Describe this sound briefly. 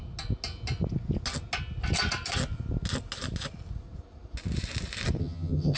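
Stick (arc) welding on 50×50 square steel tube: a quick series of short crackles as the electrode is struck and restruck.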